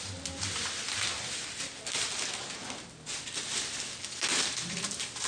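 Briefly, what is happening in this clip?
Light rustling and scattered clicks of packaging being handled during a chair unboxing.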